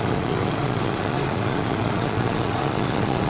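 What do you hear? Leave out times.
Doosan excavator's diesel engine idling steadily, with a constant low hum.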